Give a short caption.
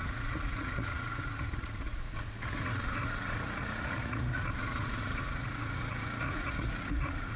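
ATV engine running faintly and steadily as the machine rides over rough ground.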